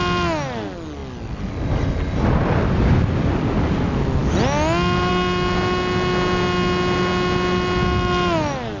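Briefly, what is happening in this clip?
Electric motor and propeller of an FPV Versa flying wing, heard from the onboard camera.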